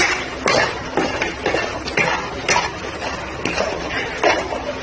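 Wooden spatula stirring and scraping a thick milk-powder peda mixture in a kadhai, knocking against the pan about twice a second as the mixture is cooked down and thickens.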